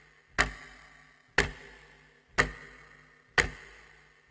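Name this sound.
ticking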